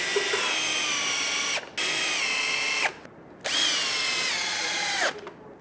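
Cordless drill driving screws through metal mounting plates into a timber post and rail. The motor whine runs in several spells of a second or two with short pauses, sinking in pitch near the end of each run as the screw tightens.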